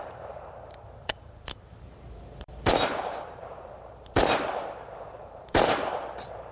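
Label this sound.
revolver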